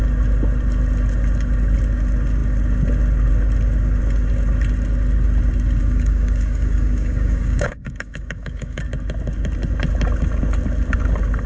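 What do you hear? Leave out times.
Steady low underwater rumble with a constant hum, picked up by a camera under water, with a few faint clicks.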